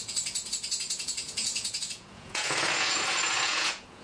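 A handful of old Korean brass coins (yeopjeon) rattled rapidly for a divination reading, a quick run of clicks. After a short pause about two seconds in, a louder, denser rattle of the coins starts suddenly and cuts off abruptly near the end.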